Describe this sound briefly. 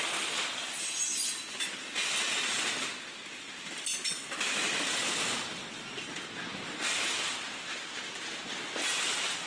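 Double-stack intermodal freight train rolling past.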